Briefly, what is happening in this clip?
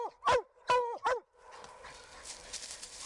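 Hounds barking treed, reared up against the trunk.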